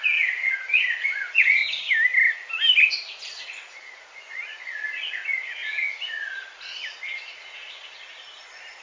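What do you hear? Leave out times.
Small songbirds chirping and twittering in quick, overlapping phrases, in three bouts with quieter gaps between.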